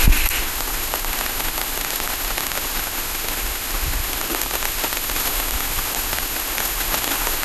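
Steady rain falling on floodwater and foliage, with scattered drops ticking close to the microphone. A single brief low thump comes just under half a second in.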